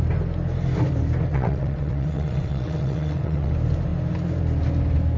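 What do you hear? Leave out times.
Kato crawler excavator's diesel engine running steadily under working load.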